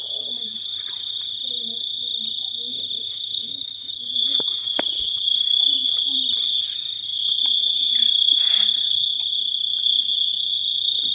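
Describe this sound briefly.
Crickets trilling in a steady, continuous high-pitched chorus, with occasional faint clicks and rustles close by.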